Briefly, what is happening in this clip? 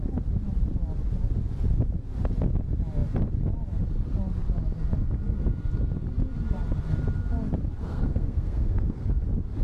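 Wind buffeting the camcorder microphone: a loud, continuous low rumble with gusty fluctuations.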